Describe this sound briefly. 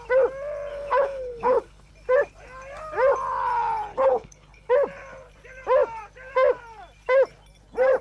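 Boar hounds giving tongue on a wild boar.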